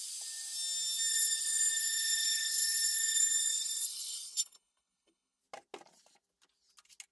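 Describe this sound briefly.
Compact electric trim router running at high speed as it routes the edges of a wooden nightstand, a steady high-pitched whine that rises and dips a little with the cut.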